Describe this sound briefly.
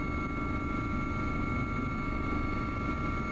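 Helicopter cabin noise in flight: a loud, steady engine and rotor noise with a constant high-pitched whine layered over it.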